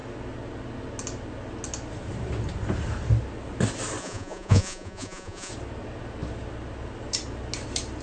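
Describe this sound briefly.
Sealed cardboard shipping case being opened: a box cutter slitting the packing tape.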